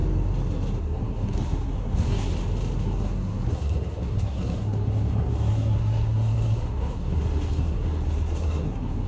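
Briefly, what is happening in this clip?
Interior running sound of a Hino Rainbow medium-size city bus: steady diesel engine and drivetrain rumble, the engine note stepping up and down several times. A few short knocks or rattles from the body come through.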